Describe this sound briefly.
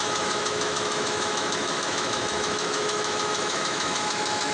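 Hunkeler paper-finishing line running steadily at about 70 metres a minute, feeding a web of paper through its perforating, folding and cutting sections: a continuous, rapid machine clatter with a few steady humming tones.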